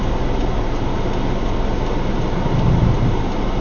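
Steady engine and road noise inside a moving car's cabin, with the turn-signal indicator ticking lightly and regularly for a lane change to the right.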